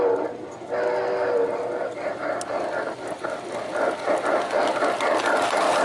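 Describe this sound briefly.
A G-gauge model train.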